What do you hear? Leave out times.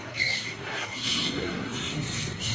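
Caged parrots squawking and chirping over a steady low hum, many calls overlapping with no break.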